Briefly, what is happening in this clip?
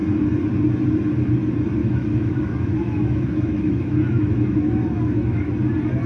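Steady, loud rumbling rush of fast-flowing floodwater, with people's voices faintly underneath.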